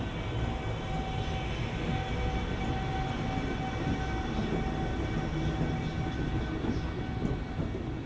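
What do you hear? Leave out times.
JR Freight EF210 electric locomotive with the EH800 electric locomotive coupled behind it, moving on the rails: a steady rumble with a high steady whine over it.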